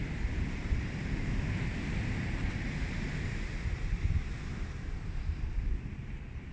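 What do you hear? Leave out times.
Surf breaking and washing up the beach, with wind rumbling on the microphone.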